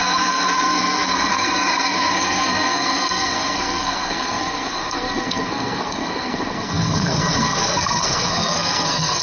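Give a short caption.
Underwater sound as a scuba diver's camera picks it up.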